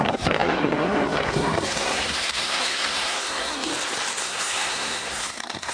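Wind buffeting the microphone and skis hissing and scraping over packed snow during a downhill ski run, rumbling and crackly for the first couple of seconds, then a thinner hiss that drops in level near the end as the skier slows.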